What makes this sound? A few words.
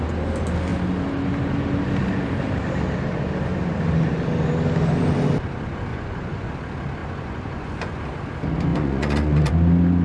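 vehicle engine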